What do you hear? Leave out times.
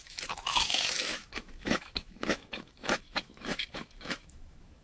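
Close-miked ASMR eating: a person biting into and chewing crunchy food in uneven bursts of crunches.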